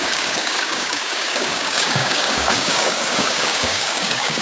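Shallow rocky creek running steadily, a constant rushing hiss of water over stones, with a couple of brief sharp sounds about one and a half and two and a half seconds in.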